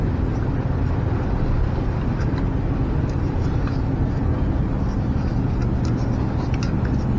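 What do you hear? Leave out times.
A steady low background rumble.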